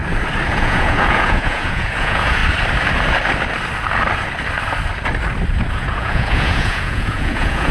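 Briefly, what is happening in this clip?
Wind rushing over the helmet camera's microphone and skis hissing and scraping on snow at speed, a steady noisy rush. Three short high shouts cut through it.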